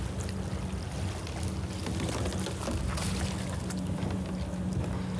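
A steady low hum from the boat's trolling motor, which holds the boat in place, over wind and lapping water. A few knocks and splashes come in the middle as a sheepshead is scooped up in a landing net.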